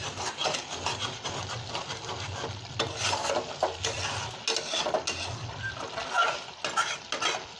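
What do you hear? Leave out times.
Chicken curry frying in a steel kadai on a gas stove.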